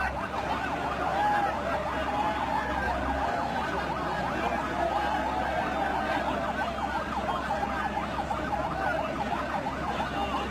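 Loud, dense clamor of a large crowd, many voices shouting and calling over one another, with no single voice standing out.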